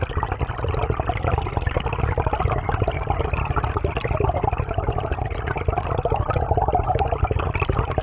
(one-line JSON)
{"title": "Eastman Hall, Ithaca, NY, USA - Stream flowing", "date": "2021-02-17 12:50:00", "description": "Flowing stream caused by snow melt near Eastman Hall\nRecorded with a hydrophone", "latitude": "42.42", "longitude": "-76.49", "altitude": "278", "timezone": "America/New_York"}